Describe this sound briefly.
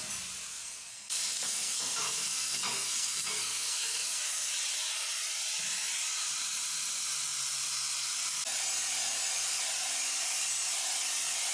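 A power tool working stainless-steel tubing.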